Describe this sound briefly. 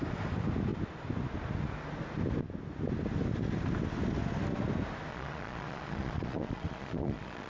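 City street traffic running by steadily.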